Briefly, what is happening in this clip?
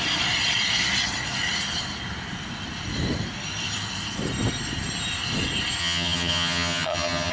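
C22, a 1902 Beyer Peacock 2-6-0 steam locomotive, moving slowly with its carriage: steady steam hissing from the cylinders.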